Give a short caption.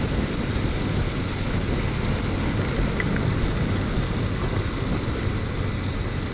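Steady rumbling rush of motorcycle riding noise: wind buffeting the rider's microphone over the engine and tyre noise on a rain-wet road.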